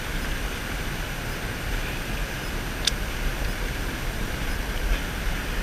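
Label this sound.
river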